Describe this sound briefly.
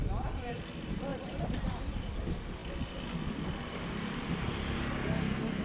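Wind rushing over the microphone as a mountain bike rolls along an asphalt road, with the rough noise of its knobby tyres underneath.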